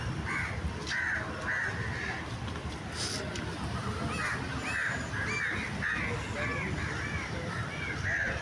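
Crows cawing repeatedly, a string of short calls that come closer together in the second half, over a steady low rumble.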